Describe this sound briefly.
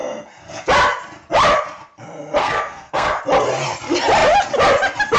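A dog barking over and over at its own reflection in a mirror.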